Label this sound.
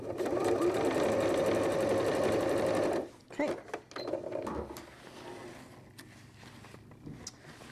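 sewing machine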